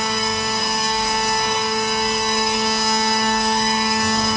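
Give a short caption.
Bosch test bench running with a steady, even machine whine made of many fixed tones.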